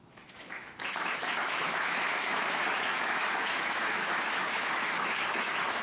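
Audience applauding: a few scattered claps, then full applause breaks out about a second in and keeps going steadily.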